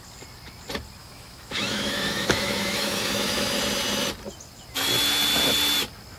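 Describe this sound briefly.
Cordless drill driving screws into a plastic shelter.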